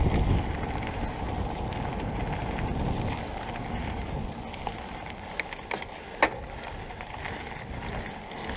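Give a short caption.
Mountain bike rolling fast down a dirt forest single track: steady tyre and trail noise mixed with wind rush on the bike-mounted microphone.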